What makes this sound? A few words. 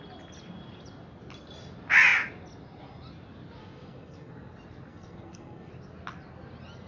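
crow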